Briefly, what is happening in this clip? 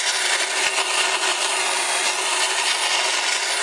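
Gas torch flame hissing steadily as it heats a beeswax-coated steel railroad spike, burning the wax in as a black finish.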